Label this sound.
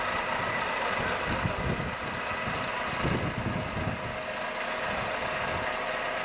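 ambience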